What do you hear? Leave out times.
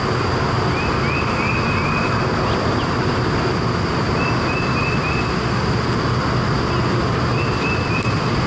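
Insects buzzing steadily in a high, unbroken drone.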